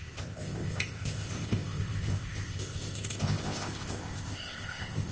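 Eggs sizzling on a large flat steel griddle, with a metal spatula scraping and tapping against the plate. A steady low hum runs underneath, and a short high-pitched tone sounds about four and a half seconds in.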